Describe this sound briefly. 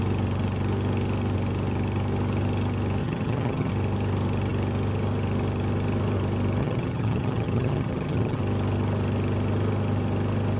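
Husqvarna push mower's single-cylinder OHV engine running at a steady speed with no surging or stumbling: it is running normally.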